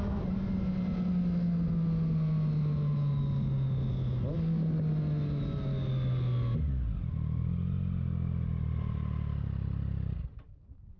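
Triumph Street Triple S 660 three-cylinder engine through an SC Project exhaust, slowing on the overrun with falling pitch and a brief rise about four and a half seconds in. It then settles to a steady idle before stopping abruptly about a second before the end.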